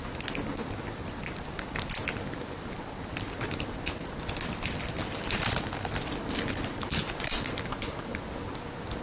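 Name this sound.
plastic film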